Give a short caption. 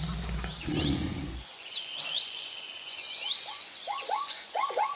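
Recorded wild-animal sounds.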